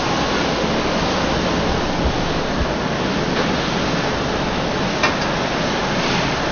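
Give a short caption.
Airbus A320-214 jet airliner's CFM56 engines running as it lands and rolls out on the runway: a steady jet rumble and roar with a few louder swells.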